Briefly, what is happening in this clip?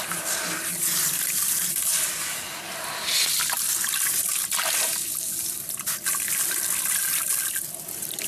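Blocks of dry, gritty sandy clay dipped into muddy water and crushed by hand: water sloshing and trickling, with gritty crumbling and a fizzing as the dry dirt soaks and foams.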